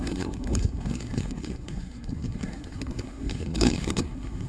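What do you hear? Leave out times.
Mountain bike riding down a dirt trail: a steady low rumble of the tyres on the ground, broken by scattered sharp knocks and rattles as the bike hits bumps.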